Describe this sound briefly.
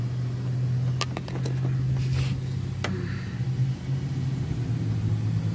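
A steady low mechanical hum.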